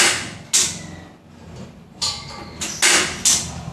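Gas stove igniter clicking about six times at uneven intervals, each a sharp snap, as the burner is lit under the wok.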